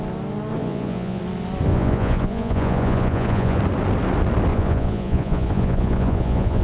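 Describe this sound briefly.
Quadcopter's electric motors and propellers buzzing right beside the camera, the pitch rising and falling as it manoeuvres, with wind buffeting the microphone now and then.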